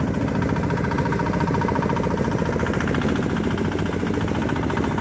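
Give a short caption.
Engine-driven corn sheller running steadily, its small engine and spinning drum shelling corn.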